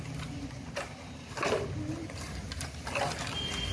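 Sharp plastic clicks and knocks as a bus-shaped plastic pencil box is handled and turned over, about half a dozen, the loudest about one and a half seconds in, over a steady low hum.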